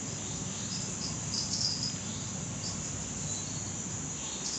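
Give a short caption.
Steady high-pitched insect trill running throughout, with a few faint ticks.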